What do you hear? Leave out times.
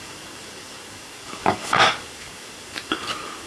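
Pliers crimping the folded-over edge of a thin strip of tin-can sheet metal flat: scattered small clicks and crinkles of the metal, with one sharp, much louder click late on.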